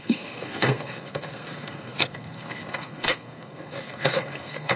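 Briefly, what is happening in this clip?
A plastic hubcap's retaining ring being pressed into its clips.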